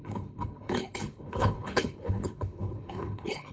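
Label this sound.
knife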